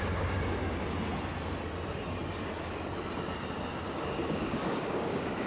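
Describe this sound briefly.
Amtrak P42DC diesel locomotive's air horn sounding a string of short blasts, the last ones longer, as a horn show.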